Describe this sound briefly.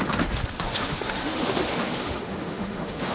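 Seawater sloshing and splashing among jetty rocks as someone wades through it.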